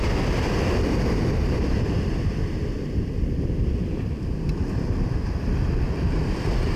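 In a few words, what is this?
wind and surf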